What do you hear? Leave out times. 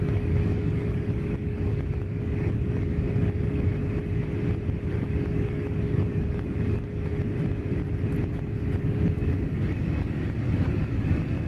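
Steady cabin noise of an Airbus A320 airliner on approach, heard from a window seat over the wing: engine drone and rushing airflow.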